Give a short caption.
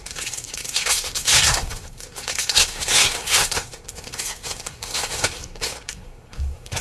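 Foil trading-card pack wrappers crinkling and tearing as packs are opened.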